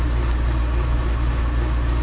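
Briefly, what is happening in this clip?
A steady low hum.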